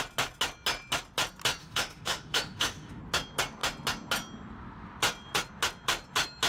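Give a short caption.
Chipping hammer rapping on fresh stick welds on a steel saw blade to knock off the slag. First come scattered sharp, ringing metal taps.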